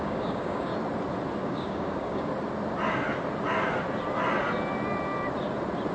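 Crow cawing four times: three harsh caws in quick succession, then a louder one about two seconds later.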